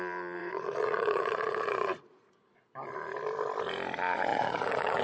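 Two long camel calls, each lasting about two seconds, with a short pause between them.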